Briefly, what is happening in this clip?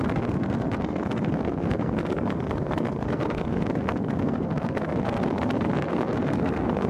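Steady rushing wind and road noise of a car driving at speed, with wind buffeting the microphone.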